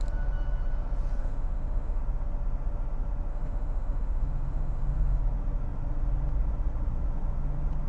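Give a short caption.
Interior road and engine noise of a Nissan sedan being driven.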